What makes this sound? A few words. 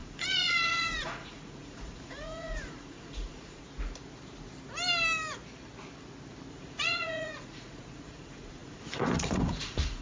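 cat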